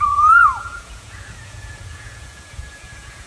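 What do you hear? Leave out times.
Asian koel singing.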